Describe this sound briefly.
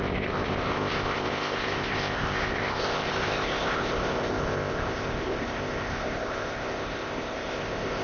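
Steady city traffic noise heard from a moving motorcycle: the running engines of the surrounding motor scooters and cars, with tyre and road noise.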